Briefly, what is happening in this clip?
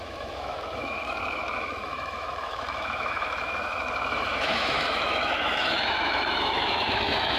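Farm tractor's diesel engine running steadily as it pulls a disc harrow through a field.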